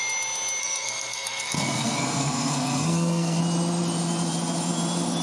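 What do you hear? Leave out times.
Aircraft turbine engine starting up: a whine rising in pitch.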